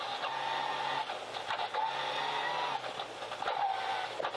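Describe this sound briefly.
Rally car engine running hard, heard from inside the cabin, with a downshift from fourth to third gear. Many short clicks and knocks ride over the engine note throughout.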